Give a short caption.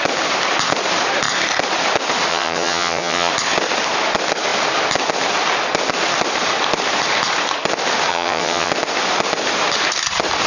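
Aerial fireworks display: a dense, unbroken run of pops and crackling from small bursts going off overhead.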